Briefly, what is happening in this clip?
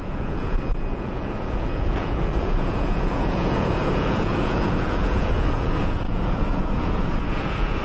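Jet engines of a Eurowings twin-engine airliner at takeoff power during the takeoff roll and initial climb: a loud, steady rumble.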